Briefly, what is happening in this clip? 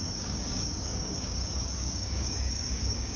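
Steady high-pitched insect chorus, one unbroken trill, over a low background rumble, with a few faint clicks.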